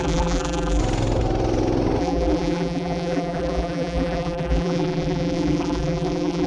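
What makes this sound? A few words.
motorcycle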